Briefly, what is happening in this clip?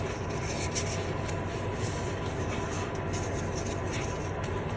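Fingers crumbling, squeezing and rubbing blue reformed chalk and chalk powder in a plastic tub: a soft continuous crunching and scraping.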